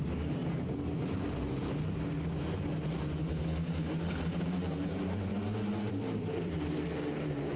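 Several speedway motorcycles, each with a 500 cc single-cylinder methanol engine, running hard together, their engine pitch rising and falling as the bikes race around the track.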